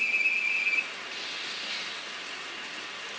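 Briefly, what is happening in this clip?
N-scale model trains running on the layout's track, a steady hiss of small wheels and motors.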